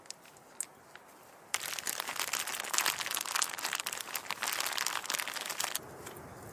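Crinkly packet of cinnamon-sugar crumb topping being squeezed and shaken out, a dense crinkling that starts about one and a half seconds in and stops abruptly near the end. A few light clicks come before it.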